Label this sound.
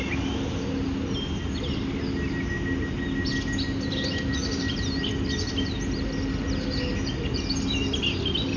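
bird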